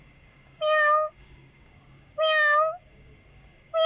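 A kitten meowing three times: short, high-pitched calls about a second and a half apart.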